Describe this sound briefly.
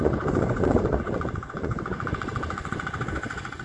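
Walk-behind tractor engine running steadily at a distance while it pulls a ridger along a potato row.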